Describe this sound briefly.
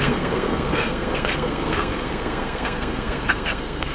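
Handling noise from a hand-held camera: fingers rubbing and scratching on the body with a few scattered clicks over faint outdoor background.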